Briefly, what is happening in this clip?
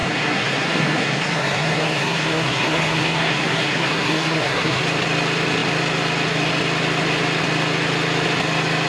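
Craftsman DYT 4000 riding mower's 24-horsepower engine running steadily at a constant speed just after starting.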